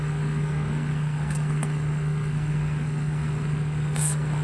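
A steady low motor hum, with a few short sharp smacks, the loudest about four seconds in.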